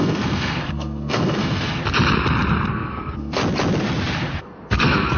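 Artillery firing: about five heavy shots at uneven intervals, each followed by a long rumbling echo.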